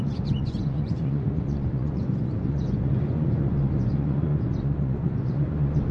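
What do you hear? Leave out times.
Steady low drone of tugboat diesel engines pushing a large warship around.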